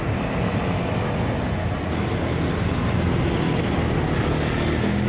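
Steady low rumble of outdoor street and traffic noise, with no distinct events.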